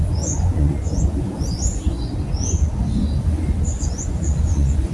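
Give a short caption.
Small birds chirping.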